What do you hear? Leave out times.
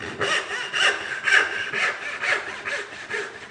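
Brass-backed back saw cutting a wedge from a pine block.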